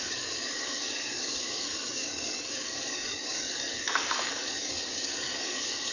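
Chopped tomatoes with ground spices sizzling steadily in a frying pan on a gas burner, with one brief light knock about halfway through.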